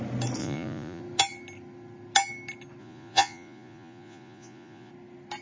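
Hammer striking the welded steel of a truck axle housing three times, about a second apart, each blow ringing briefly like struck metal, then a lighter double tap near the end. A rough scraping noise fills the first second.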